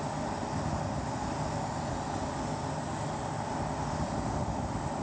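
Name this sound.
spray gun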